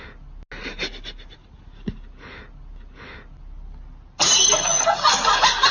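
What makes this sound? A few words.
cat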